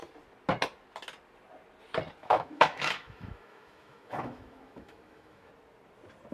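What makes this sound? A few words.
kitchen utensils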